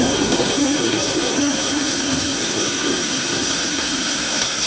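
Paste mixer running, a steady mechanical noise with a low hum as its arms turn in the bowl. It cuts off abruptly about four and a half seconds in, and a low rumble starts to swell.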